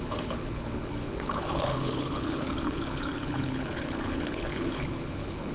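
Water running from the tap of a glass drink dispenser into a paper cup for a few seconds, with a sharp click about one and a half seconds in.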